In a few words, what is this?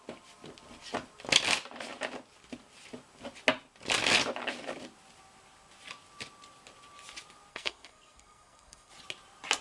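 playing cards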